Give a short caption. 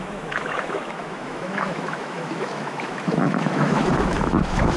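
River water lapping and splashing around the boat and a wader's legs, with wind rumbling on the microphone.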